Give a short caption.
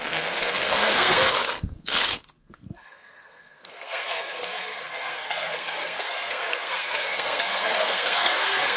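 3D-printed Alpha 6 RC snowmobile driving through deep snow, its motor whining up and down with the throttle and its track churning snow. It comes in bursts broken by short pauses, with a longer lull a little past the two-thirds mark before it runs steadily again.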